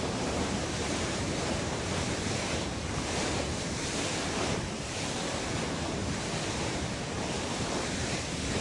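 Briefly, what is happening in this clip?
A ship's bow wave rushing and breaking against the steel hull while under way, a continuous hiss of churning water that swells and eases irregularly. Wind buffets the microphone underneath it.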